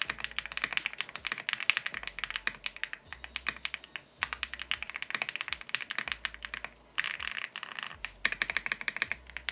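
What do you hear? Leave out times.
Continuous typing on a Tiger80 Lite mechanical keyboard fitted with Akko Cream Yellow V3 linear switches and Kat Monochrome keycaps: a dense, clacky run of keystrokes.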